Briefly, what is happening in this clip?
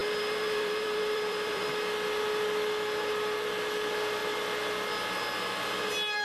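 Router in a router table running with a high, steady whine while it chamfers the edge of a glued-up maple panel.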